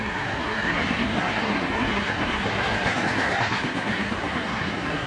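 Indian Railways passenger train coaches passing close by: a steady loud rumble and clatter of steel wheels on the rails. It eases off near the end as the last coach goes by.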